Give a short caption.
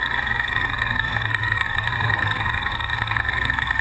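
Onboard sound of a KTM Super Duke's V-twin engine running at steady revs.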